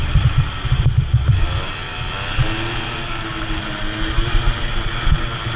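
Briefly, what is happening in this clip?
Small 50–70cc race engine running hard, its pitch falling and rising again as it goes through the turns. Heavy irregular thumping from wind buffeting and track bumps on the microphone.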